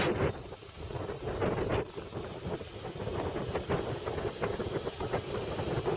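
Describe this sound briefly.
A 1991 Corvette's L98 5.7-litre V8 idling steadily.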